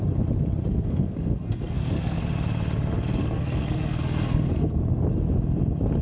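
Harley-Davidson Iron 883's air-cooled V-twin engine running steadily while riding, with wind noise on the microphone. A higher hiss joins it for a couple of seconds in the middle.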